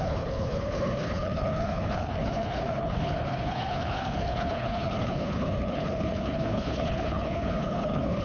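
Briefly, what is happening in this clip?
Four iFlight Cyber Xing 2207.5 1777kv brushless motors and propellers of an FPV freestyle quadcopter in flight, a steady whine over a dense rushing noise.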